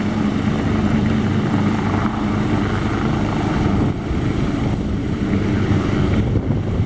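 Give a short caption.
AgustaWestland AW139 helicopter running on the ground with a steady high turbine whine over a heavy rotor rumble.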